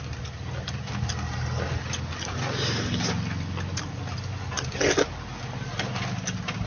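Close-up eating sounds of a person eating rice and chicken curry by hand: wet mouth clicks and chewing, with fingers working in the curry in a steel bowl, and a louder wet mouth sound about five seconds in. A low steady hum runs underneath.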